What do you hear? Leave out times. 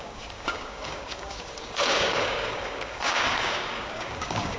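Badminton rackets striking the shuttlecock in a doubles rally: sharp cracks that ring briefly in the hall.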